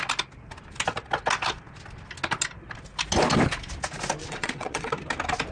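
Crosshead screwdriver clicking and tapping against small screws in a Thinkrider X7 trainer's plastic housing as they are worked loose, in quick irregular clicks. A louder handling noise comes about three seconds in.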